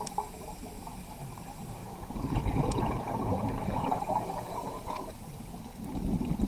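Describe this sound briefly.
Scuba diver breathing on a regulator, recorded underwater.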